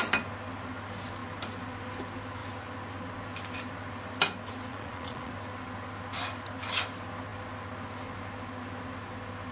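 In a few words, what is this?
tongs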